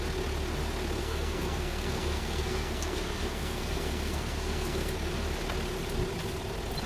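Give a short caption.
Small vineyard tractor's engine running steadily as it drives along between the vine rows, heard close up from on board.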